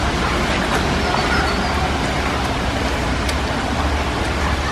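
A steady low rumble, with a few faint crunching clicks from goats eating feed out of a bucket and faint bird chirps about one and a half seconds in.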